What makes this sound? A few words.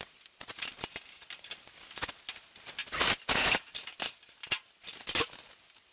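cordless drill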